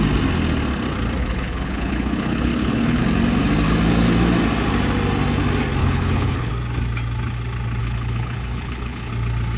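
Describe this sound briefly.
Tipper truck's diesel engine revving up and down as the loaded truck manoeuvres.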